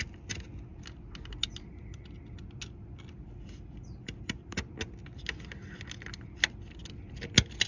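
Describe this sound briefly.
Small clicks, taps and light scrapes from a hand tool working a slit into the rubber gear oil supply hose up against its metal fitting, scattered irregularly with a few sharper clicks, over a faint low hum.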